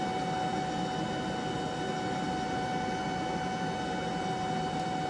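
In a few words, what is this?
air seeder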